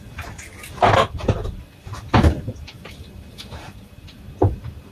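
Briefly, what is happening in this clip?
A few separate clicks and knocks of a hand tool and parts being handled on a metal lathe's carriage.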